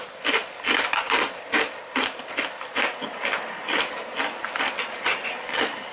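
A person chewing a mouthful of Doritos tortilla chips: a run of crisp, irregular crunches that grow fainter and sparser towards the end.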